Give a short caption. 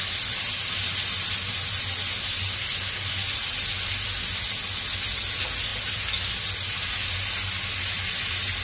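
Beef ribs and sliced white onion frying in hot oil in a pan, a steady high sizzle.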